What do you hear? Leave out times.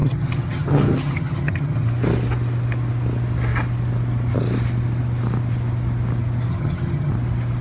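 Domestic cat purring steadily while being stroked on the head and chin, with a few short taps and scuffs.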